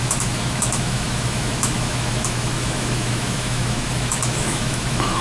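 Computer mouse clicking faintly a handful of times, some clicks in quick pairs, over a low steady hum.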